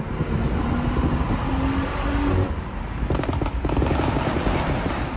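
BMW 440i's turbocharged inline-six accelerating hard at highway speed, its pitch climbing in steps, under heavy wind and road noise. About three and a half seconds in there is a short burst of sharp crackles.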